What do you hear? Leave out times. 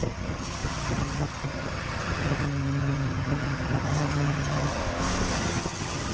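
Exhaust of a 2017 Toyota GT86's 2.0-litre Subaru FA20 flat-four boxer engine heard at the tailpipe while driving, with wind and road noise.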